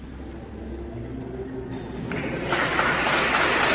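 Church congregation applauding, breaking out about two and a half seconds in after a quiet murmur of the large hall, and growing louder.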